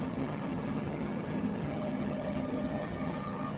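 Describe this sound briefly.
LNER Class 91 electric locomotive hauling Mk4 coaches along the platform: a steady electric hum from the locomotive that fades as it draws away, under the rolling noise of the coaches passing.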